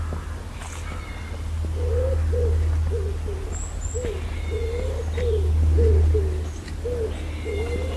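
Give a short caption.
A pigeon cooing: a run of short, low, hollow notes repeated in a phrase for most of the stretch. Small birds chirp thinly now and then above it, over a steady low rumble.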